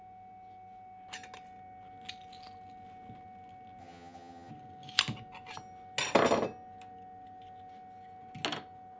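Metal scraper blade prying a 3D-printed plastic disc off the build plate: scattered clicks and scrapes, a sharp click a little past halfway and a short scraping burst just after, which is the loudest part, then another brief scrape near the end. A steady faint hum runs underneath.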